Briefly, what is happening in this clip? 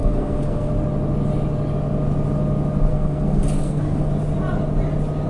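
A New Flyer D40LF diesel city bus heard from inside the cabin.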